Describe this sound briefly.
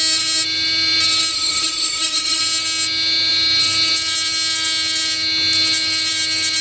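Handheld mini electric rotary tool with a burr bit running at a steady high whine while grinding down a glued eMMC chip on a circuit board, with scratchy grinding noise coming and going as the burr touches the chip.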